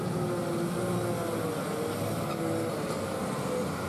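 Loaded lorry's diesel engine pulling under load as the truck crawls over a rutted mud road; the engine note rises a little about two seconds in and falls back.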